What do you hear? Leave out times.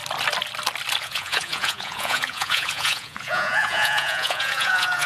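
Water sloshing and splashing in a plastic basin as hands rub and rinse raw squid, with wet squelching and dripping. Chickens call in the background at times.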